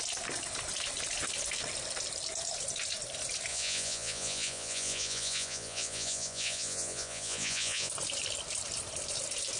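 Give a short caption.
Water running from an outdoor tap and splashing into a concrete sink as raw lamb necks are rinsed under it by hand.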